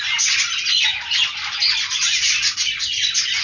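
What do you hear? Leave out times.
A flock of budgerigars chattering together: many short, overlapping warbling calls and chirps, with no pause, at an even loudness.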